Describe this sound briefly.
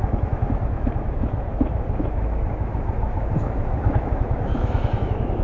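Royal Enfield Thunderbird 350X motorcycle's single-cylinder engine running steadily while being ridden.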